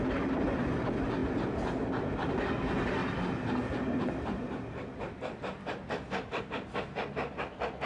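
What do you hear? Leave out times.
Wheels of passing steam-hauled railway coaches clattering over the rail joints in a steady clickety-clack.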